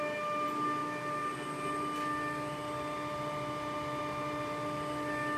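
Loud, steady machinery noise of a chiller plant room, carried by a whine of several held tones: an old Trane chiller running with a very disturbing noise.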